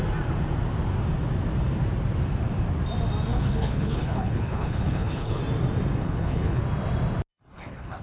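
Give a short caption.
Busy city-street traffic: a steady rumble of motorbikes and cars.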